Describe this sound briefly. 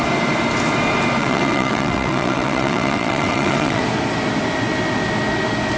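Scania turntable ladder truck's diesel engine running at raised revs to work the ladder hydraulics as the ladder is raised and extended. A steady whine rides over the engine and shifts in pitch several times as the ladder moves.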